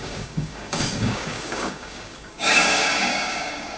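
A man's soft, breathy chuckles, then a long audible exhale through the nose starting about two and a half seconds in and fading away.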